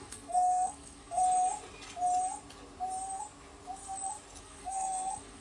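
African wild dog whining at a kill: short, high, slightly rising calls repeated about once a second, around eight in a row.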